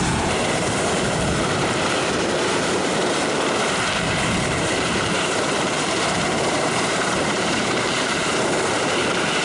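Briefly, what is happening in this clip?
Westland Sea King helicopter running on the ground, its twin Rolls-Royce Gnome turboshaft engines whining steadily with the turning rotor.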